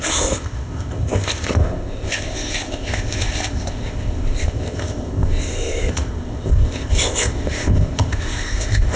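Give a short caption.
Stihl trimmer recoil starter being handled while its starter rope is wound onto the plastic rope rotor: the cord scraping and rubbing through the housing, with scattered clicks and knocks of the plastic parts.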